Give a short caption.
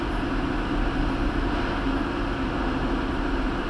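A steady, low mechanical drone with a constant hum underneath, unchanging throughout.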